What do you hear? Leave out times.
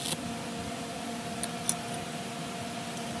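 Steady machine hum with a few faint ticks.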